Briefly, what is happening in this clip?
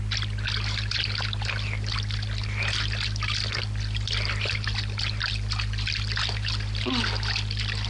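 Drinking sounds from a pool.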